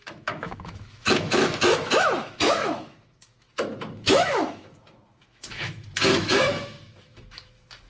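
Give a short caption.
Air impact wrench hammering in short bursts, about ten of them, as it runs the nuts off the bolster spring bolts of a truck's Hendrickson Haulmaax suspension.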